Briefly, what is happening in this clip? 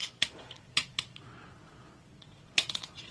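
Small metal screws clicking and tapping against a clear plastic case plate as they are pushed through it by hand: scattered sharp clicks.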